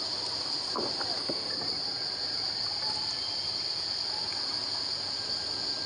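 Steady high-pitched insect chorus of crickets or cicadas, with a brief falling squeak about half a second in.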